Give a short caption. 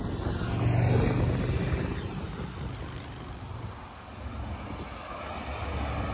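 Tractor-trailers passing on an interstate highway.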